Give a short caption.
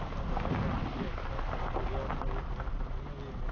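Heavy wind buffeting on a camera mounted outside a moving car, over the rumble of the car on a rough dirt track.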